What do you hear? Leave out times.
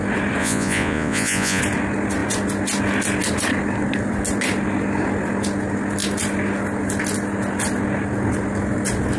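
Dog eating noodles from a foil tray: irregular small clicks and smacks of chewing and mouthing the food, over a faint steady hum.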